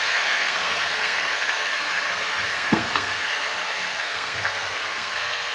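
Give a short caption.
Boiled grated carrots sizzling in hot ghee in a kadhai, a steady hiss, with a couple of light knocks later on.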